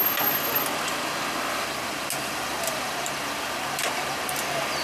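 A few sharp clicks and knocks, a quick cluster at the start and then two single ones a couple of seconds apart, over a steady low hum.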